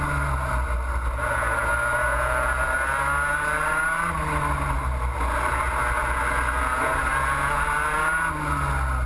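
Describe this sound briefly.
Two-stroke racing kart engine at full racing pace.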